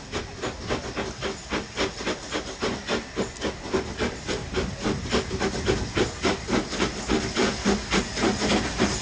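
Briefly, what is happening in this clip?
Two steam tank locomotives, a Beattie 2-4-0 well tank and a GWR small prairie 2-6-2T, working a passenger train, their exhaust beats chuffing in an even rhythm and growing steadily louder as they approach.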